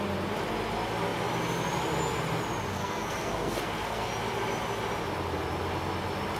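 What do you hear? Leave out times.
Scania OmniCity bus heard from inside the saloon: the diesel engine and drivetrain run as the bus slows, with a falling whine.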